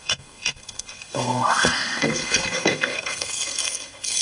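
Three sharp taps of a metal tool against rock in the first second. Then a drawn-out vocal exclamation rising in pitch, and a wet hissing splash as water washes over the stone.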